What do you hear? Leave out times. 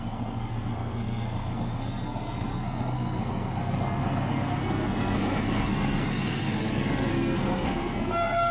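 Diesel locomotive hauling passenger coaches past.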